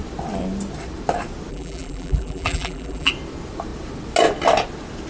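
Tableware clinking and knocking during a meal: a few scattered short clicks of dishes and utensils, the loudest about four seconds in.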